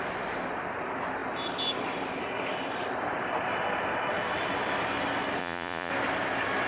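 Tista Express passenger train running past on metre-gauge track: a steady noise of wheels on rail and rolling coaches, growing slightly louder in the second half.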